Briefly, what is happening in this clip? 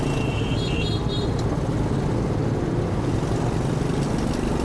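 Small 50 cc motorbike engine of a homemade scrap-built mini car running steadily as the car drives along.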